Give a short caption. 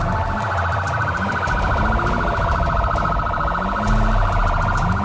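Loud emergency vehicle sirens, more than one sounding at once, with wailing tones that rise and fall.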